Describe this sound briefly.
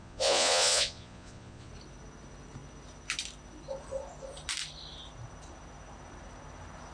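Fingers working the gritty, gravelly soil in a bonsai pot: small stones clicking and crunching.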